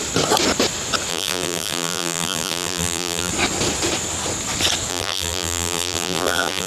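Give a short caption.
Dressmaking shears cutting knit fabric on a tabletop: irregular, sharp snips and clicks of the blades, a few of them louder than the rest.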